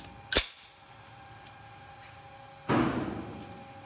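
Three sharp bangs ring out in an echoing indoor shooting range. The first comes about half a second in, a heavier one near three seconds trails off over about a second, and the loudest comes just before the end. A steady hum runs underneath.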